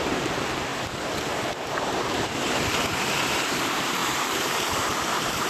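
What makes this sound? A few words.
surf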